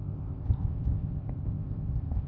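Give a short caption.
Steady low road rumble inside a minivan's cabin while driving at highway speed.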